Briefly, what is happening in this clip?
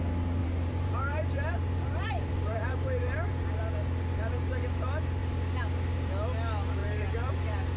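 Steady drone of a small single-engine propeller plane's engine heard from inside the cabin, with indistinct voices talking over it.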